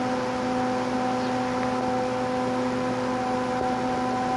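A steady hum with several evenly spaced overtones over a faint hiss, with a faint click about three and a half seconds in.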